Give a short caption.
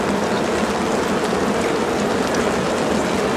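NZR Ka class 4-8-4 steam locomotive No. 942 working hard, its exhaust a dense continuous chuffing that grows slowly louder as the engine approaches.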